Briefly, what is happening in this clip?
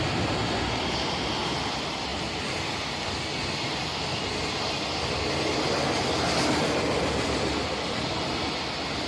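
EF210 electric locomotive hauling a long container freight train past at speed.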